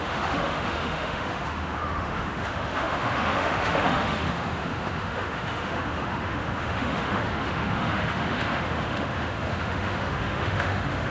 At the beach of Akresand on a mild windy summer day. The sound of water waves on the sandy beach and a seagull crying in the wind. In the distance a motor boat.
international sound scapes - topographic field recordings and social ambiences
Åkrehamn, Norway, 28 July 2012